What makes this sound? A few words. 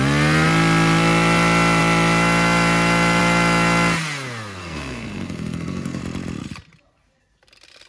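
brush cutter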